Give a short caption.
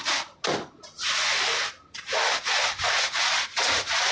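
Stiff-bristled push brush scrubbing a wet, soapy rug.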